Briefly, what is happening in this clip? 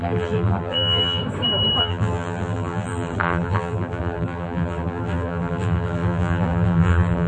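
Cabin noise of a Solaris Urbino 8.9 city bus driving along a street.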